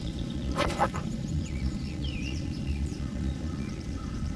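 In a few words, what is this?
golf club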